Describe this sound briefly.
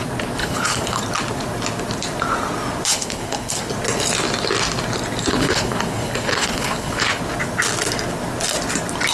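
Close-up crunching and chewing of strawberry tanghulu, the hard sugar glaze cracking between the teeth in irregular sharp crunches.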